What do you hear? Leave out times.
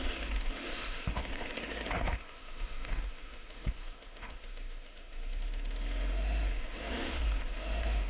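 KTM enduro motorcycle engine revving up and down over and over as it climbs a steep dirt trail, with sharp knocks and clatter from the bike.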